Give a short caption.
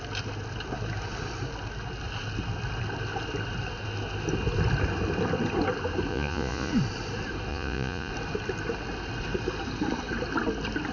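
Underwater sound picked up by a diver's camera: a steady muffled rush full of crackling.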